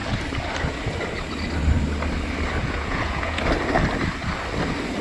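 Wind rushing over a GoPro action camera's microphone while it moves with the rider: a steady rushing noise with a low rumble.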